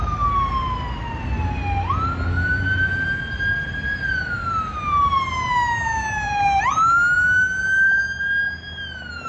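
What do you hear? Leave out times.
Police car sirens.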